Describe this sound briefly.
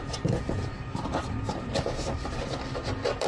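Plastic accessory bags rustling and small plastic parts clicking as they are handled, a scatter of short crinkles and light knocks.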